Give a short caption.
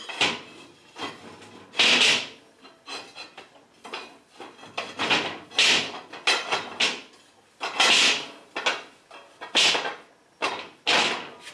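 Laser-cut steel plate pieces clanking and scraping as tab-and-slot cross members are fitted into the slots of a steel welding-table top. Irregular metallic knocks and rattles come in clusters.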